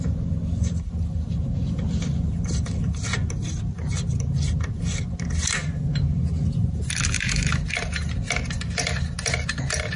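Ratchet socket wrench with a 12 mm socket loosening an engine bolt: scattered short metallic clicks, one sharp click about halfway through, then a quicker run of clicks in the second half, over a steady low hum.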